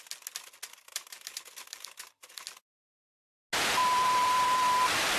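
Typewriter keys clacking in a quick, irregular run of strikes for nearly three seconds. After a short silence comes a loud, even static hiss, with a steady beep over it for about a second.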